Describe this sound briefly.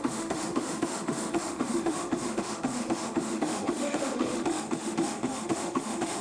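Power hacksaw blade cutting through metal, with an even, repeating rhythm of strokes.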